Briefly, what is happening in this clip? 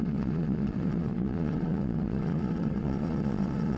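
BMW K1200R inline four-cylinder engine running steadily as the motorcycle rides along at road speed, its drone mixed with wind rush on the microphone.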